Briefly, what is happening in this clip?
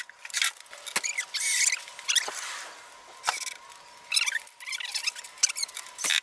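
Workshop handling sounds from a plywood bin cabinet and its hardware: a run of knocks, clicks and metallic rattles as the cabinet and tools are moved about.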